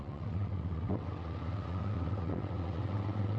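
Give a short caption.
Ducati Scrambler's L-twin engine running steadily under way, with wind buffeting the camera microphone and a few sharp knocks through the ride.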